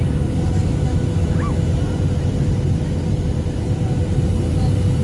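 Boeing 737-800 cabin noise at a window seat near the wing on descent: a loud, steady low rumble of airflow and the CFM56-7B turbofan engines, with a steady hum over it.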